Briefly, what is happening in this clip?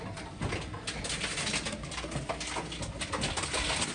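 Envipco bottle-return (reverse vending) machine taking in plastic bottles one after another, running as each bottle is drawn in and counted. Plastic bottles crinkle and clatter with many sharp clicks and crackles as they are handled and fed into the opening.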